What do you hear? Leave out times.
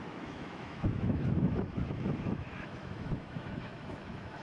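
Wind buffeting the camcorder microphone.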